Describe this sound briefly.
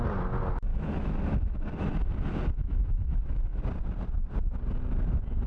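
Road traffic.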